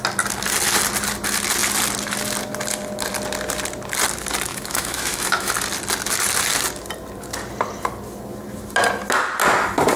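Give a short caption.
Thin plastic packaging bag crinkling and rustling as it is handled and worked open around a power adapter, with scattered sharp clicks and taps.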